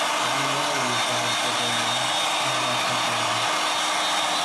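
Hot-air heat gun blowing steadily, an even rush of air, heating a phone's edges to soften the adhesive that holds the screen.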